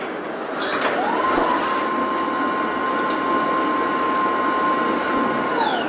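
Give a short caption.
Car body-shop machinery, industrial robots and conveyor, running steadily.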